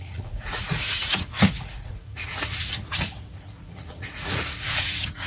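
Pages of a thick photobook being turned and smoothed by hand: soft paper rustles and rubbing in a few separate swishes, with a short tap about one and a half seconds in, over a faint steady low hum.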